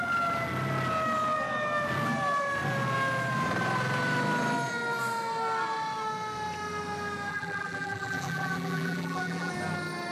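Fire truck siren sounding one long wail whose pitch falls slowly throughout.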